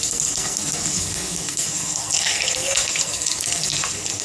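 Panch phoron seeds sizzling in hot oil in a kadai, with many small scattered crackles and pops as they fry.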